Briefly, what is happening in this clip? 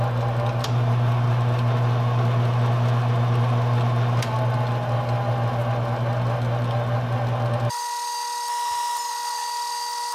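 Grizzly G0765 mini lathe running under power while the tool takes a thread-cutting pass in aluminium.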